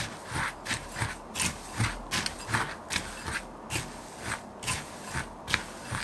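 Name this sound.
mixing bowl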